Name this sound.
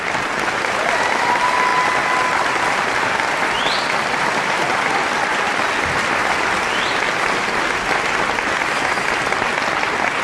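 applause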